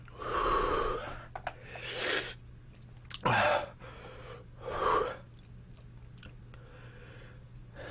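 A man breathing hard through an open mouth: four loud gasping breaths, one of them a sharp hissing intake of air, from a mouth burning after eating Carolina Reaper pepper jerky.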